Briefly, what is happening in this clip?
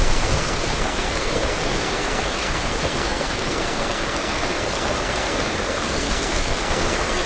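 Steady rushing hiss of a nearby river flowing.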